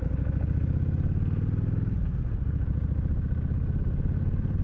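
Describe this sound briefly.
Kawasaki Vulcan cruiser motorcycle engine running under way, a steady, pulsing low engine note heard from a handlebar-mounted camera.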